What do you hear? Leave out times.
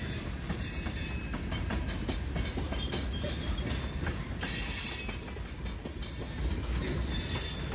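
Freight train tank cars rolling past close by: a steady low rumble of steel wheels on rail.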